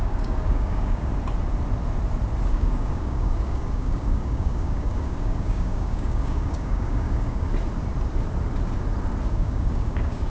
Vermont, Austin, TX - Snow
Snow Day
Recorded with Lom Usi and Sound Devices 633